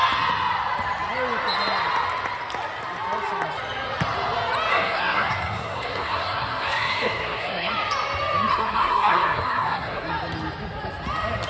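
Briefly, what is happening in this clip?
Indoor volleyball rally: voices calling out across the court, echoing in a large gym, with the sharp thumps of the ball being passed, set and hit.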